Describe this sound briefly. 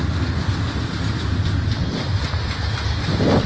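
Steel wheels of a double-stack container train's well cars rolling past on the rails in a steady rumble.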